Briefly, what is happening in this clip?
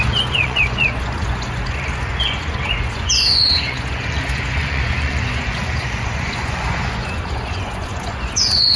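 Wild birds calling.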